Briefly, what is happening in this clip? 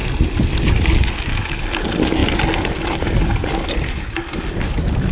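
Mountain bike ridden over a dirt track: tyres rolling on the ground and the bike rattling and clicking over bumps, under a heavy rumble of wind buffeting the microphone.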